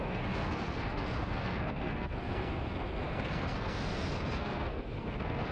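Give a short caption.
Strong wind buffeting an action camera's microphone as a kitesurfer rides at speed, a steady loud rush with water hissing under the kiteboard.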